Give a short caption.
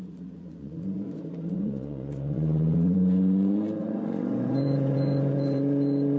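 Volvo S60R's turbocharged inline five heard from inside the cabin through a custom exhaust with a Dynomax Bullet resonator and no muffler.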